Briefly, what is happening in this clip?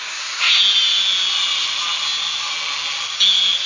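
Angle grinder with a thin abrasive disc grinding the edge of a hardened steel file blade: a steady, high hiss of metal being ground away, with a few brief louder peaks.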